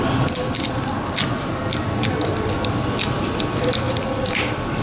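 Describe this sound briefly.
A knife working through raw fish on a wooden cutting board as the pieces are handled and pulled apart, giving irregular sharp clicks and taps. A steady low hum runs underneath.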